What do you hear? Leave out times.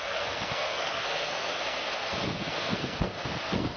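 Long freight train of loaded open wagons rolling past at speed, a steady rushing rumble of steel wheels on the rails with faint scattered knocks.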